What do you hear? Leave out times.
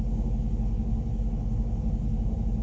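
Freight train of covered grain hopper cars rolling over a steel truss bridge.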